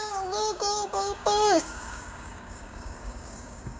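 High-pitched singing voice holding a nearly level note in several short syllables, stopping about two seconds in; then a low steady hiss.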